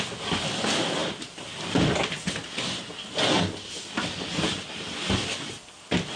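Large cardboard toy box being handled, tilted and set down on a table: soft scraping and rubbing of cardboard with scattered light knocks, one sharper knock about one and a half seconds in.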